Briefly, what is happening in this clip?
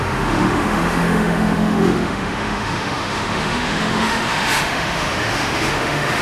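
Road traffic on a city street: cars and motorbikes go by one after another, each engine swelling and fading.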